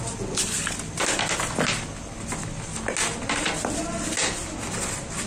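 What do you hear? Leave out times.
A sheet of origami paper handled and folded on a wooden tabletop: a run of short, crisp paper rustles and crackles as it is opened along its creases and refolded.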